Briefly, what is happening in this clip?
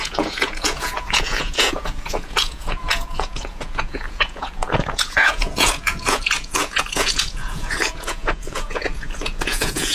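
Close-miked chewing of braised pork: wet mouth smacks, lip clicks and bites, repeated throughout.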